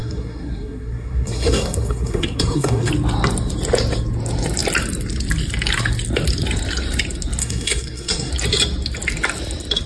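Bare hand squeezing and turning raw mutton pieces in oil and spice paste in a pot: wet squelching and smacking, starting about one and a half seconds in and stopping shortly before the end.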